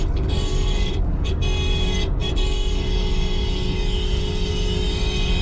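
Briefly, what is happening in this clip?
A car driving at speed on an asphalt highway: a loud, steady low rumble of road and wind noise.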